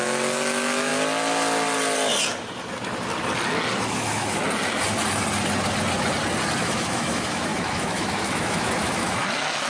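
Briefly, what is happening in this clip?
Drag cars' engines at the strip.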